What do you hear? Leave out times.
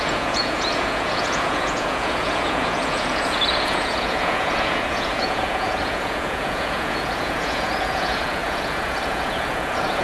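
Distant Class 66 diesel locomotives moving a short train of autoballaster hopper wagons at low speed, a steady mix of engine and wheel noise with no big changes.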